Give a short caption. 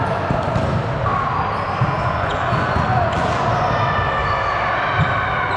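Indoor gym ambience during a volleyball match: a steady hubbub of many voices, with a few short sharp thumps of ball or feet on the court.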